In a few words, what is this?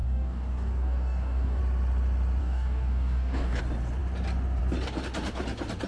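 wheel loader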